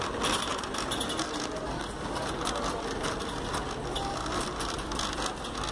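Metal shopping cart rolling over a store floor, its wire basket and wheels rattling and clattering steadily.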